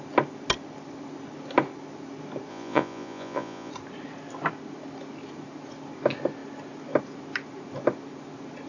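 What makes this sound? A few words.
soldering iron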